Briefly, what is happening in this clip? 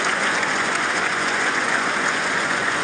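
Large crowd applauding.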